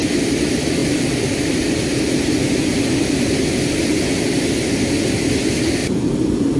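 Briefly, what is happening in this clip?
Fast-flowing muddy floodwater rushing steadily around waders in a river, an even rushing noise.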